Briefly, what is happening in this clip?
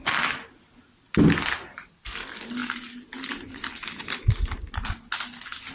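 Small plastic packaging and parts handled by hand: scattered clicks and taps, with two longer stretches of crinkling rustle.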